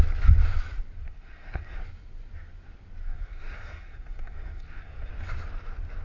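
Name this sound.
snow sliding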